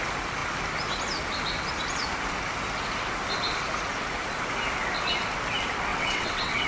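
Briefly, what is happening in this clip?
Wild birds singing and calling, short high chirps repeating throughout.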